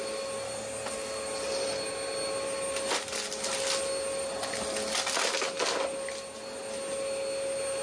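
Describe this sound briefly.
Vacuum cleaner running with a steady motor whine and a rustling floor noise that rises and falls, broken by a few sharp knocks.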